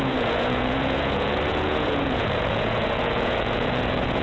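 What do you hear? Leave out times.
Kymco Quannon 125 motorcycle's single-cylinder engine heard on board while riding. Its pitch climbs and drops again and again as the bike accelerates and slows, over a steady loud rush of wind and road noise.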